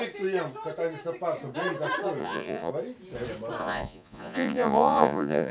Tvarkoj margoj-Margavone
Margavone tarp ezeru